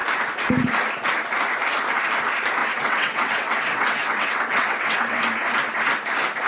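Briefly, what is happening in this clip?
Audience applauding steadily, a dense patter of many hands clapping.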